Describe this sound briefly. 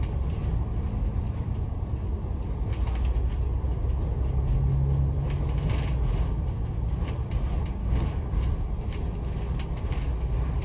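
Inside a moving Citybus bus: a steady engine and road rumble under loud air-conditioning noise, with occasional rattles from the bus body and fittings.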